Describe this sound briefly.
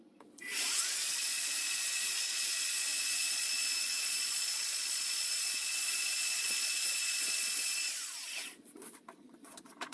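Bench drill press running and drilling a steel knife blank, in long runs and short bursts with some rising and falling squeaks.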